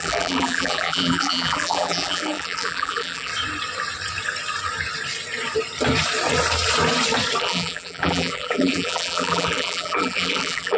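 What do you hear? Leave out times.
Water running and splashing, as from a kitchen tap, with scattered clinks and knocks throughout.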